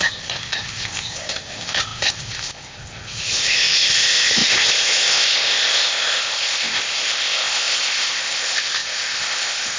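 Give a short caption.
Chicken pieces frying in hot oil in a wok.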